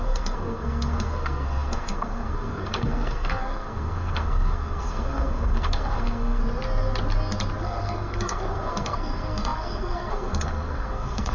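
Computer keyboard keys clicking in short irregular bursts, as used for software shortcuts, over a low steady hum.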